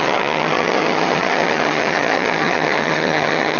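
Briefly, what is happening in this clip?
Small mountain creek running steadily, a constant wash of flowing water.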